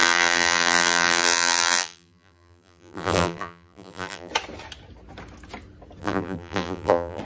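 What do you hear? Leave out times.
Cordless power ratchet running in three short bursts, undoing the air-intake fasteners.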